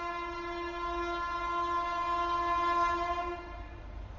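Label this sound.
train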